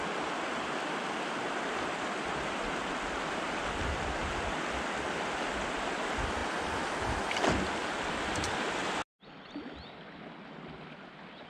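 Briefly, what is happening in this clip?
River current rushing steadily around the kayak.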